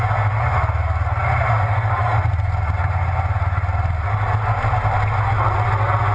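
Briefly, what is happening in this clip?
Sport motorcycle engine heard from on the bike.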